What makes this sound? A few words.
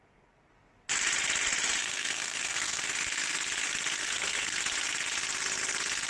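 airsoft gun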